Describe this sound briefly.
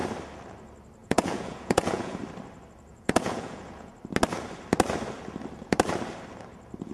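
Brothers 'The God Father 2' firework display kit firing.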